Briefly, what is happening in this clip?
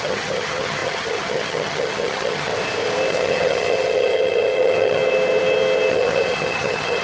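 Freight cars of an O-gauge model train rolling over three-rail track with a steady rumble.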